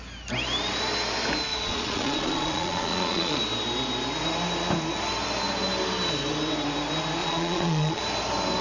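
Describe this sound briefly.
Bagless upright vacuum cleaner switched on with a click.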